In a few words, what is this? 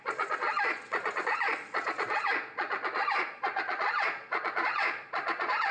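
chachalaca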